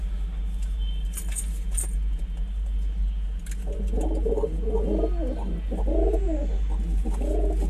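Domestic pigeons cooing: a run of warbling coos from about three and a half seconds in until near the end. A few sharp clicks come about one and a half seconds in, over a steady low hum.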